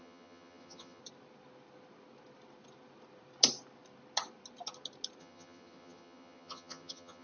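Computer keyboard being typed on: scattered, irregular key taps, with one louder knock about halfway through. A faint steady hum runs underneath.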